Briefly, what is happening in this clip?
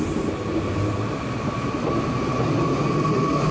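Hankyu 2300 series electric train pulling away from a platform.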